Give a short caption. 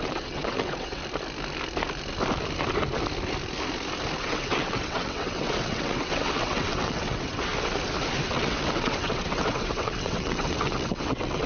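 Steady rushing wind noise on the microphone during a bicycle ride on lake ice.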